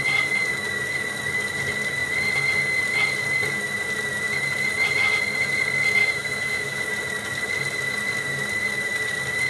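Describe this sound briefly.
Stovetop whistling kettle whistling at the boil: one steady, unbroken high whistle that holds its pitch with only a slight waver, the sign that the water has come to the boil.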